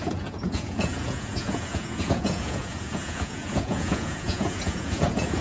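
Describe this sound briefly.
Automatic glove-box packing machine running: a steady mechanical clatter with frequent, irregular clicks and knocks as cardboard boxes are carried along its belts and conveyors.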